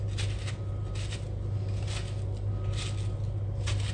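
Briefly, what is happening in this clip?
Kitchen knife cutting the peel off a grapefruit: irregular crisp clicks and scrapes of the blade through the rind, over a steady low hum.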